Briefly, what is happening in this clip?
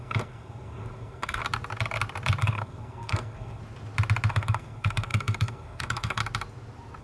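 Typing in short quick bursts on a modded Redragon Kumara mechanical keyboard with lubed Akko Matcha Green switches, tape and foam mods and Akko ASA keycaps: runs of rapid key clacks broken by brief pauses.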